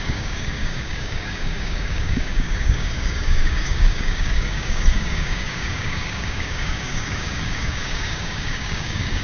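Steady low outdoor rumble with a few faint, high bird chirps.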